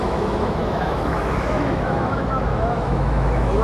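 City street traffic passing close by, with car and motor scooter engines. A low engine rumble swells near the end, under faint chatter from passers-by.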